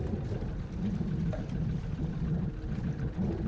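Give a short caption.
Wind buffeting the microphone on a small boat at sea, an uneven low rumble, with a steady hum running underneath.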